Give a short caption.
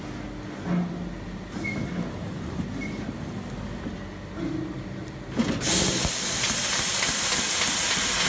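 CNC fiber laser cutting machine: a low machine hum with a few light knocks.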